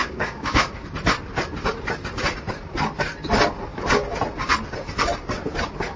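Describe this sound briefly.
A loaded freight train of open-top steel wagons passing close by: a steady rumble and rasping hiss of wheels on rail, broken by a constant run of irregular clicks and clatters as the wheelsets cross the track.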